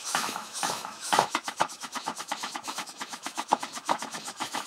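Floor track pump being worked quickly by hand to inflate an emptied road bike tyre: a faint, fast, even run of short rubbing strokes of the pump.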